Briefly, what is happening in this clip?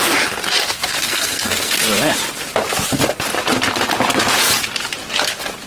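Cardboard shipping box and its corrugated divider insert being handled and pulled apart, with plastic antistatic parts bags crinkling. It is a continuous irregular rustling and scraping with many sharp clicks and knocks.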